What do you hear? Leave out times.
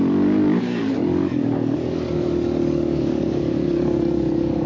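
Quad bike (ATV) engine running while riding, its note rising and falling a little with the throttle.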